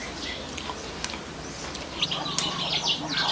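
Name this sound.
birds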